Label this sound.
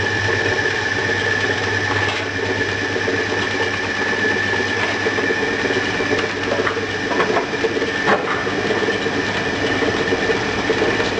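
sand mixer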